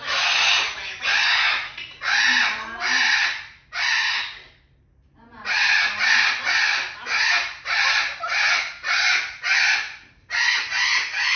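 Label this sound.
parrot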